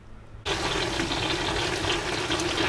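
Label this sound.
running water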